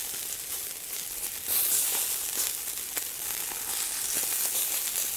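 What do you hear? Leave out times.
Burgers sizzling as they fry.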